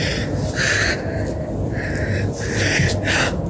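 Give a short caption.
A person exercising, breathing out hard in short puffs, about six in all.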